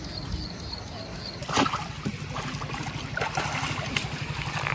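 A small hooked fish flapping on the line and being grabbed by hand, with a sharp knock about two seconds in and a few lighter clicks, over a steady low drone.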